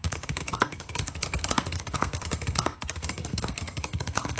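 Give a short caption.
Fast continuous typing on a stock TG3 police-car keyboard, its pre-retool Cherry MX Black switches topped with heavy, tactile silicone domes under uniform R1 keycaps. The key clicks run densely, with a few short pauses now and then.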